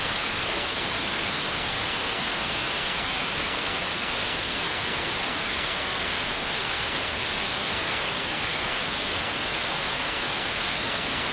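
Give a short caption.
Loud, steady hiss of static, brightest in the high end.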